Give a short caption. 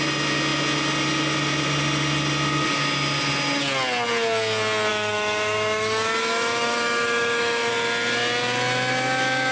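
Benchtop thickness planer running with a steady whine.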